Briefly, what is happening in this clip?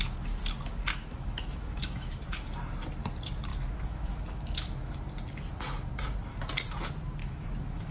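Close-miked chewing and wet mouth sounds of a person eating soft fish and rice, with many small clicks and smacks throughout.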